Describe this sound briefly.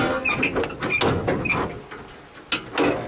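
Sharp metal clicks and clanks from the hood latch and hood of a 1956 Ford Fairlane being worked to release the hood. Two bunches of knocks, a few with a short metallic ring.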